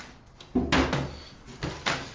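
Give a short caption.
Several sharp knocks and thuds on a tabletop as a plastic water bottle is knocked over.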